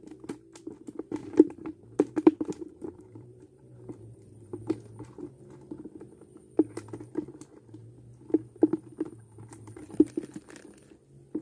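Irregular taps, clicks and rustles of fingers handling a fishing hook and line close to the microphone.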